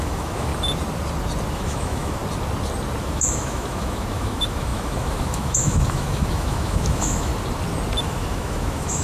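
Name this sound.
bird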